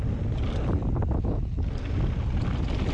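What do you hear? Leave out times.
Wind buffeting the microphone of a camera on a mountain bike riding a trail, with many short knocks and rattles from the bike over rough ground.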